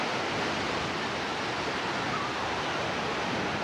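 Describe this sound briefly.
Ocean surf breaking and washing through the shallows: a steady, unbroken rush of waves.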